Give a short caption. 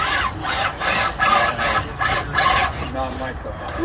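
Electric RC rock crawler on an Axial SCX10 II chassis with a Vanquish frame, driving over rocks: its motor and drivetrain running as the tyres scrape and clatter on stone.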